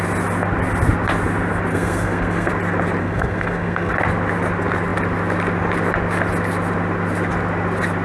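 A sheet of coloured craft paper being folded and creased by hand, with a few faint short crinkles and taps over a steady low hum.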